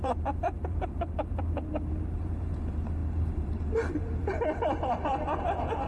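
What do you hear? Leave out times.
A man laughing.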